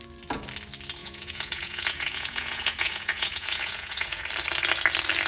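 Butter sizzling and crackling in a hot frying pan as chopped onion fries in it, the crackle building steadily louder.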